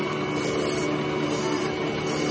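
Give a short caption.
Electric coconut-grating machine running steadily: a constant motor hum with a repeated rasping scrape as coconut is shredded.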